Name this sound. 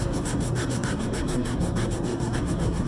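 colored pencil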